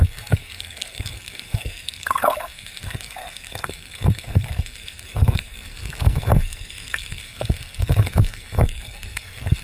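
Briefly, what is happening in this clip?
Water gurgling and sloshing around a partly submerged action camera.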